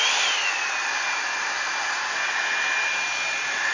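Revlon One Step dryer brush switched on at its low setting: the motor spins up with a whine that rises, then dips and settles about a second in, and the fan runs on steadily with a rush of air.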